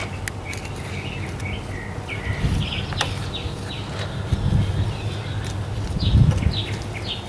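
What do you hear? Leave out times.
Birds chirping in a run of short, falling chirps over a steady low hum, with a few soft low thumps and clicks.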